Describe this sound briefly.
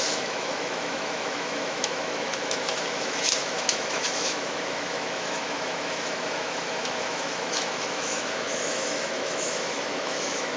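Rustling and crackling of adhesive tape and fabric being handled, folded over an edge and pressed down by hand.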